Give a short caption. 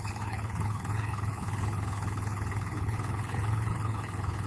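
New Holland TT4.55 tractor's diesel engine running steadily.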